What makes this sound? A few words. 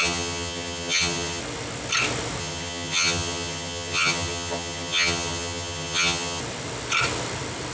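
ticking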